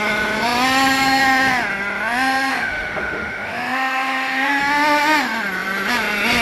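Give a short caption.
Small nitro engine of a Hot Bodies Lightning GT radio-controlled car running at high revs.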